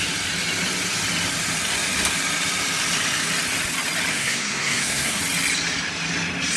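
Battery-powered Tomy and TrackMaster toy train engines running on plastic track: a steady whir of small motors and wheels.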